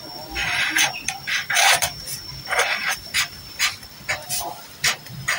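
Felt-tip marker writing on paper: a series of faint, short scratching strokes with brief pauses between them as the letters of a word are drawn.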